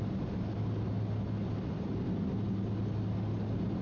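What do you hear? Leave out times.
Steady engine noise inside a jet airliner's cabin, a constant low hum over a rushing background that neither rises nor falls.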